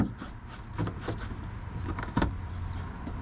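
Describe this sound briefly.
Flathead screwdriver prying open a plastic push-pin clip in a pickup's fender liner: small scraping and ticking.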